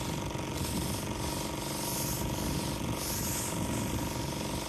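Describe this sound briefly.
Electric pressure washer running steadily, its motor giving an even hum, while water is sprayed through a long pole lance onto a rendered wall.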